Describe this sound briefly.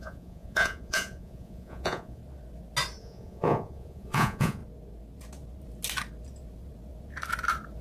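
Irregular clinks and taps of a metal utensil against a tuna can and a stainless steel mixing bowl as tuna is scraped out of the can into the bowl, many with a short metallic ring.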